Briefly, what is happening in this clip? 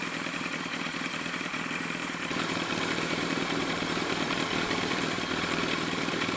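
Kawasaki Z1000R's air-cooled inline-four engine idling steadily through a KERKER 4-into-1 megaphone exhaust.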